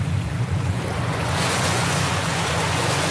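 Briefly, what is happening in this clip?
Ocean surf washing up a sandy beach, with wind rumbling on the microphone.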